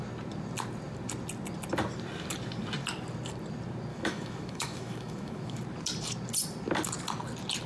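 Chewing close to the microphone: scattered short, wet mouth clicks, most of them between about five and a half and seven seconds in.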